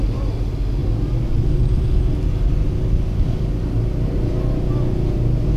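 A steady low rumble and hum with faint indistinct sounds above it, unchanging throughout.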